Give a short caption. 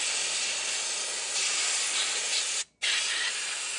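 Aerosol can spraying through its extension straw into a small carburetor to clean it: a loud hiss in several long bursts with short breaks.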